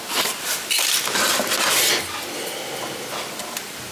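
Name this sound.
paper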